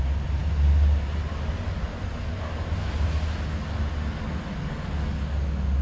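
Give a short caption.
A low, steady rumble, its energy at the bass end, swelling and easing slightly.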